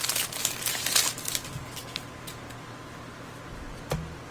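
Foil wrapper of a trading-card pack crinkling as it is handled and opened, busiest in the first second and a half, then quieter handling of cards, with a single soft knock about four seconds in.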